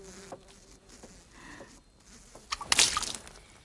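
A fly buzzing, its drone wavering in pitch, with a short loud burst of hissing noise about three seconds in.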